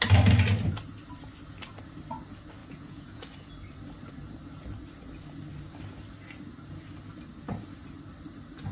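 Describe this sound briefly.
Thick chickpea curry simmering in a nonstick frying pan and being stirred with a silicone spatula.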